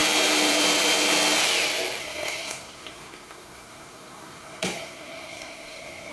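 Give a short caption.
Electric drill running at speed while drilling holes in a wooden board.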